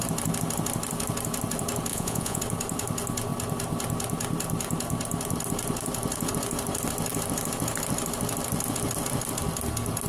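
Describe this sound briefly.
Sewing machine stitching free-motion embroidery, the needle running in rapid, even strokes.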